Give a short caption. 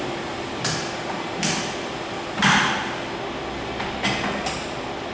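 Steady machinery hum with a low held tone.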